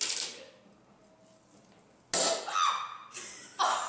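Champagne cork popping out of a Moët & Chandon Impérial bottle: one sharp pop a little over two seconds in, followed at once by women shrieking and laughing.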